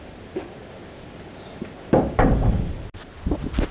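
A loud wooden thump about two seconds in, followed by several knocks and clatters as a timber bed-frame side is put down and handled. Near the end come more bumps as the camera is handled.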